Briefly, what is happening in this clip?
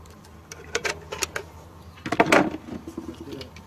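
A few sharp clicks as 20-gauge slug shells are loaded into the Balıklı Makarov S20 shotgun.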